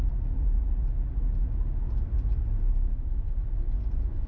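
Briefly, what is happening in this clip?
Steady low rumble of a Troller 4x4 being driven slowly on town streets, heard from inside the cabin.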